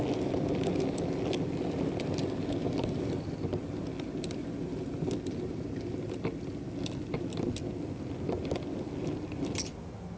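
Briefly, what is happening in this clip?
Model freight train's wheels rolling along the track with a steady rumble, ticking over rail joints and points. The train slows, the rumble fades and the clicks come further apart.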